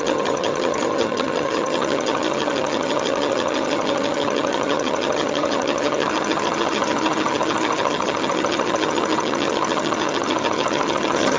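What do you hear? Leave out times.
Scissors snipping through cotton shirt fabric in a string of separate cuts.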